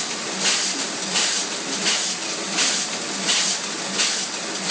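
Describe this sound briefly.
Ishida machine running in a steady cycle.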